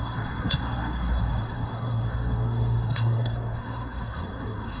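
Two sharp clicks about two and a half seconds apart from the trigger of a long-nosed utility lighter, lit to singe the frayed nylon tape of a retractable dog leash.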